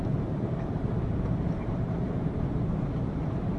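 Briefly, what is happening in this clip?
Bose Sleepbuds 2 'Rinse' noise-masking sound: a steady, even rushing noise, heaviest in the low end, that cuts in abruptly and runs without change.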